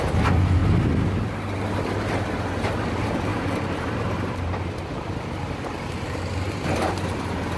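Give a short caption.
City street traffic from a moving vehicle.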